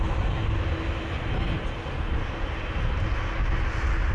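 Airbus A350-900's Rolls-Royce Trent XWB turbofans at takeoff thrust as the jet climbs away: a steady, deep jet rumble with a faint hum.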